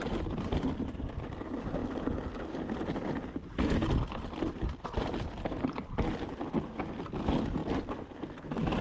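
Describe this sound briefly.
Mountain bike descending a rough, rocky trail: a steady rush of tyre noise broken by frequent sharp knocks and rattles as the bike hits stones and roots.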